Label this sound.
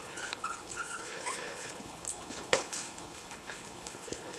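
puppy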